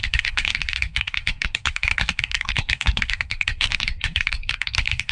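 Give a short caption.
Fast, continuous typing on a Keydous NJ87 Pro mechanical keyboard fitted with Kailh Box Coffee switches and PBT keycaps: a dense, unbroken patter of keystrokes.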